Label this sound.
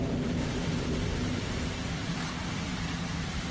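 thunderstorm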